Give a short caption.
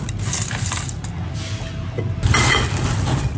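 Wet clicks and knocks as a large conch shell is handled and rinsed.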